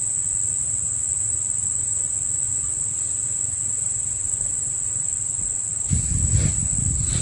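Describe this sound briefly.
Insects trilling steadily in the grass, one continuous high-pitched buzz.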